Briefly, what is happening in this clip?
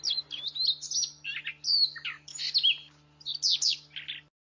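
Small songbirds chirping in quick, high-pitched twitters over a faint steady low hum.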